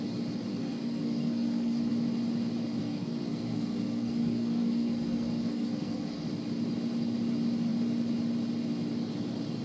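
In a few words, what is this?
hum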